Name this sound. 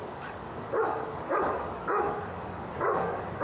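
dog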